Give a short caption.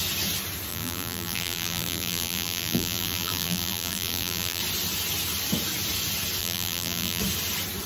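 Kitchen sink tap running while dough is washed off a hand, with a few small knocks from things being handled.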